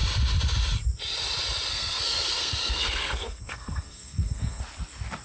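Steady hissing in two stretches, the second even and about two seconds long, over low bumps and thuds of handling; after it, quieter rustling.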